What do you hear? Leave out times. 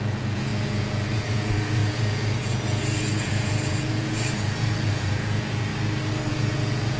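A steady low mechanical hum with a slight regular throb, as of a motor or engine running.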